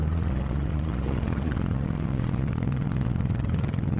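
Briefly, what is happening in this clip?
V-22 Osprey tiltrotor hovering close by: a loud, steady, deep drone from its rotors and engines, with a rapid pulsing beat.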